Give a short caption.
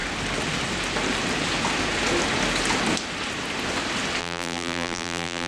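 Heavy rain falling steadily on tree foliage, a dense, even hiss of drops on leaves. A few times the level drops suddenly for a moment.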